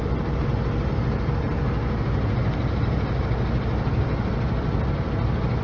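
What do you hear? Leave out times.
Diesel engine of a 2015 International ProStar truck tractor idling steadily, a low even hum heard inside the sleeper cab.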